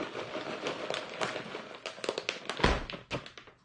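Plastic bag of shredded cheddar cheese crinkling as it is shaken out into a stainless steel bowl, with a thump just under three seconds in, then quiet.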